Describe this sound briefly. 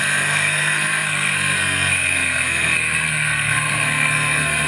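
Stock car's engine running hard at racing speed, heard from inside the roll-caged cockpit.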